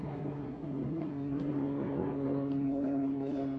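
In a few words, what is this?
mobility scooter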